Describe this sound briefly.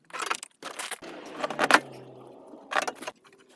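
Irregular metallic clinks and clatter of nuts, tools and metal battery hardware being handled.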